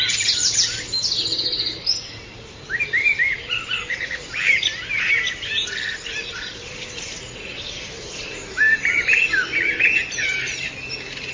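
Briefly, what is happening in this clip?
Songbirds chirping and singing outdoors, with quick runs of short, high calls that come and go in clusters.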